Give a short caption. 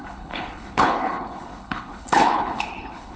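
Tennis rally.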